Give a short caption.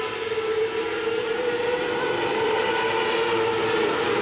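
Several 600cc micro-sprint race cars running hard on track.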